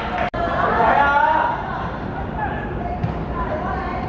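Several voices shouting and talking over one another, loudest in the first couple of seconds, with a momentary dropout in the audio about half a second in.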